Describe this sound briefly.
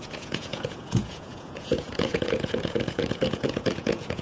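Fingernails and fingertips tapping and scratching rapidly on a handheld object.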